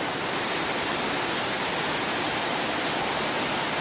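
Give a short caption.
Waterfall cascading down a rock face: a loud, steady rush of falling water.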